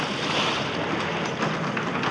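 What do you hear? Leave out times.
Sea water rushing and splashing with wind noise, as mines are dropped over a ship's side into the sea.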